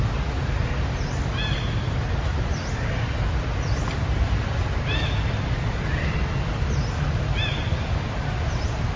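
Short, high animal chirps, a handful of quick calls spread over several seconds, over a steady low rumble.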